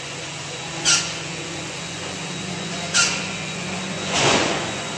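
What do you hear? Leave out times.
Miter saw chopping thin wooden slats into short lengths.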